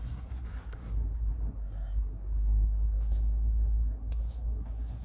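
Paper page of a picture book being turned by hand: soft scattered rustles over a low handling rumble that is heaviest about halfway through.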